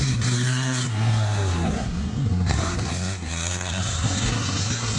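Junkyard race cars' engines revving hard as they race and slide past on a loose dirt track, their pitch rising and falling, over the rush of tyres throwing dirt.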